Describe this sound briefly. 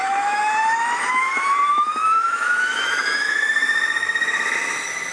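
Align T-Rex 700E electric RC helicopter spooling up.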